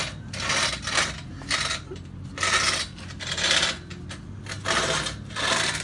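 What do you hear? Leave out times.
A removed car exhaust system (heat-wrapped steel pipes) being dragged across a concrete floor in short, repeated tugs.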